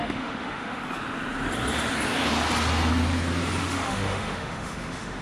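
A car passing on the road: engine hum and tyre noise swell to a peak about three seconds in, then fade.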